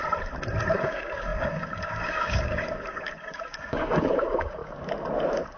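Water sloshing and gurgling around a snorkeler's camera, with a faint steady hum through the first half and a sharp click near the end.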